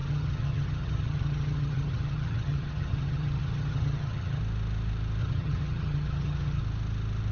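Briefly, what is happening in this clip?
Boat's engine idling steadily, an even low drone while the boat creeps in to dock.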